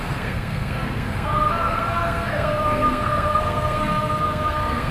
Shenghou St., 宜蘭市東門里 - Festival
Road corner, Festival, Traffic Sound
Sony PCM D50+ Soundman OKM II
Yilan County, Taiwan, 26 July 2014